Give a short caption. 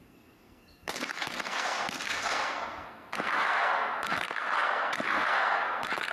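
M17 9 mm pistols firing on a range: many shots in quick succession, overlapping one another and their echoes.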